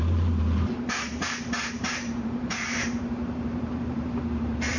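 Muffler-deleted, straight-piped truck engine idling with a deep rumble that stops abruptly about a second in. After it come sharp knocks, four in quick succession and then two more spread apart, over a steady hum.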